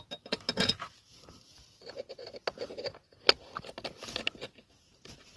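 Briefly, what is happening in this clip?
Plastic electrical connector being handled and pushed onto the AC evaporator temperature sensor: light rattling with a few sharp plastic clicks.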